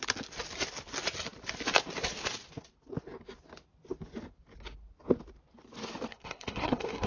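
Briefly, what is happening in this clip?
Unboxing sounds: plastic shrink-wrap tearing and crinkling, a cardboard sleeve sliding off a box, and the box and its insert being handled, in irregular rustles with light clicks and knocks and a few short pauses.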